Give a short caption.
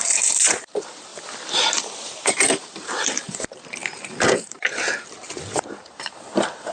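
Camping gear being unpacked and set up.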